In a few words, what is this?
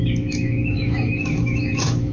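bird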